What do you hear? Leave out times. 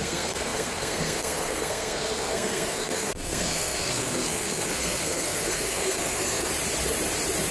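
Steady rushing of a small stream flowing over rocks.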